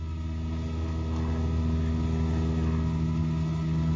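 A steady engine hum at one unchanging pitch, slowly growing louder.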